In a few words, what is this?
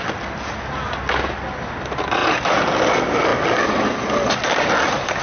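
skateboard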